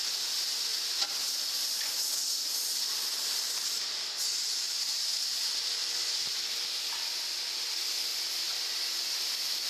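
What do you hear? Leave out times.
Steady loud hissing from a crucible of molten aluminium being stirred by a rotating impeller.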